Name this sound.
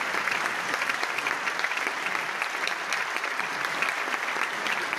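applause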